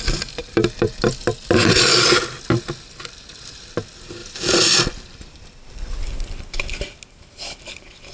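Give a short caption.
Water sloshing and splashing in a metal bowl as a waterproof action camera is dipped in and out of it, with its housing tapping against the bowl, in several irregular bursts of splashes and taps.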